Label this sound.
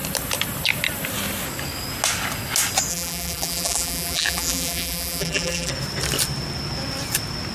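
insects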